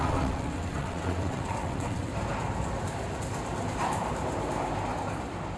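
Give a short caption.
Plastic raffia cutting machine with dust-removing blower running steadily, a continuous mechanical hum and rattle.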